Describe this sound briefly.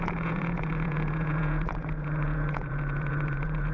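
Honda VFR800FI's 90-degree V4 engine under way. Its note rises and falls as the bike accelerates and eases off through a series of bends, over a steady rush of wind and road noise.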